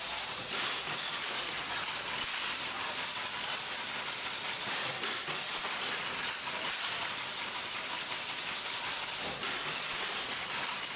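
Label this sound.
mesh weaving machine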